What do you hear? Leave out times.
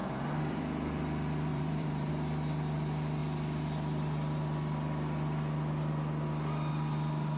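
Wood-Mizer LT40 Wide band sawmill running under load, its engine droning steadily while the band blade saws along a log.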